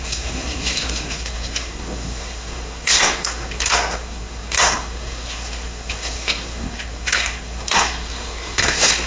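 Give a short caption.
About eight sharp clicks and light taps, spread out and irregular: metal screws being picked from a plastic parts tray and set into the screw holes of a Coleco Adam computer's plastic case.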